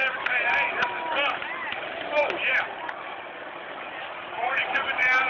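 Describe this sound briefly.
Demolition derby cars running and colliding in a dirt arena, heard under the chatter of a big crowd close by.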